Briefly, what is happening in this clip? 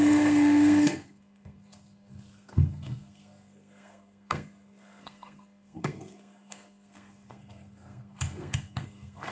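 Electric vacuum desoldering gun's pump running steadily with a hum, sucking molten solder off the relay's pins on a circuit board.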